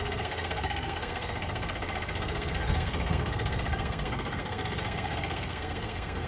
Jianshanpu Rd., Yingge Dist., New Taipei City - Construction Sound
Construction Sound
Zoom H4n XY+Rode NT4